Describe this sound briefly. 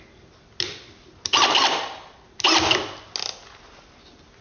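Clicks and knocks of drill bits being handled in a plastic bit case and small wooden blocks being set on the workbench.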